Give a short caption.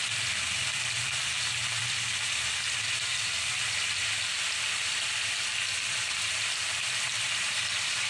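Raw chicken pieces sizzling steadily in hot oil in an aluminium kadai, an even frying hiss, with a low steady hum underneath.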